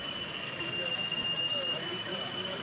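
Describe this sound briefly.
A OO gauge model diesel locomotive running slowly on the layout.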